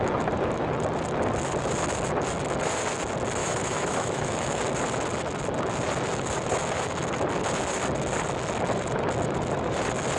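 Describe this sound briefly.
Piaggio Fly 50 2T scooter's 50 cc single-cylinder two-stroke engine running flat out at around 70 km/h, buried under heavy wind rush on the microphone.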